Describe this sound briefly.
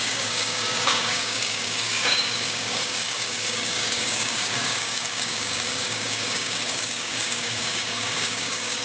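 Welding arc crackling and hissing steadily as a bead is run around a pipe-to-flange joint.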